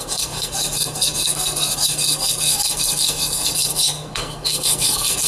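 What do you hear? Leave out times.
Steel knife blade stroked back and forth on a wet 3000-grit whetstone.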